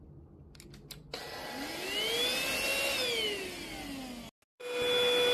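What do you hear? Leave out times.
Cordless stick vacuum's brushless motor spinning up and winding back down.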